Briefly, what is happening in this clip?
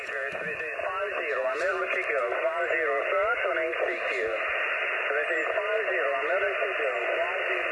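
Single-sideband voice traffic on the 11-metre band at 27.540 MHz, received on an Icom IC-706MKIIG transceiver and played through its speaker: narrow, tinny speech over a steady hiss of static.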